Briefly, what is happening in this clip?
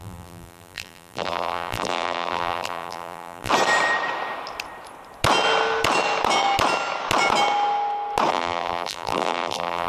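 Metal being struck over and over, each hit a sharp clang that rings on with a steady tone.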